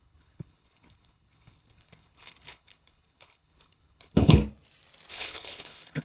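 Thin tissue paper crinkling as it is pulled open by hand, with one loud rip about four seconds in, then a second of rustling as the paper comes away.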